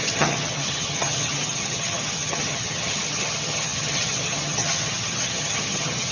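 Onion, methi leaves and ginger-garlic paste sizzling in hot oil in a kadhai as a spatula stirs them, with a few clicks of the spatula against the pan. The paste is being fried until it loses its raw taste.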